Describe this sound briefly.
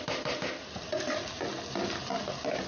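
Drained, damp freekeh sizzling in a pan with frying onions while it is stirred with a spoon.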